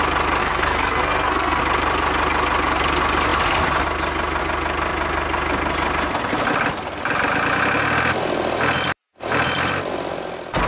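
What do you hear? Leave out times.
Steady, engine-like running noise of a miniature model tractor.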